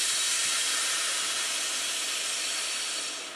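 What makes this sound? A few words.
compressed air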